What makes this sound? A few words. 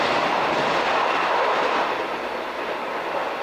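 train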